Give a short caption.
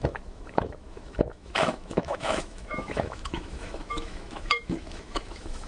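Close-miked slurping of milk tea through a wide straw, along with chewing of tapioca pearls and glutinous rice balls. Many sharp, wet mouth clicks and a few longer slurps.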